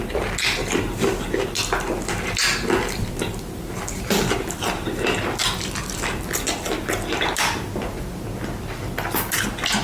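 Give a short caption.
Close-up eating of crispy fried chicken wings: biting, crunching and wet chewing, heard as scattered short crackles and mouth clicks.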